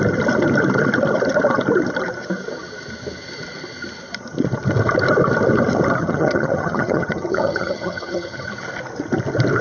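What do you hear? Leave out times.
Scuba diver breathing through a regulator underwater.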